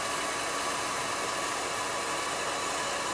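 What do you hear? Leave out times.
Freight train of flat wagons rolling slowly past: a steady rolling noise of wheels on rails with a few faint held tones.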